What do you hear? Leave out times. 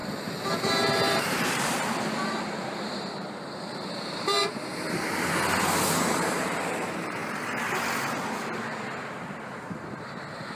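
A convoy of heavy trucks passing one after another, their diesel engines swelling and fading with each pass.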